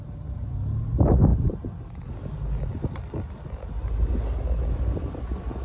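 An open-top car driving slowly on a gravel dirt track: a steady low rumble of wind on the microphone, engine and tyres, with small scattered clicks from the gravel and a louder burst about half a second in.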